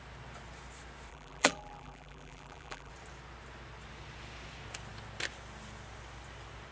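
Steel frame tubing and clamps being handled on a bench. There is one sharp metal clank with a brief ring just under one and a half seconds in, then a few lighter clicks, over a steady low hum.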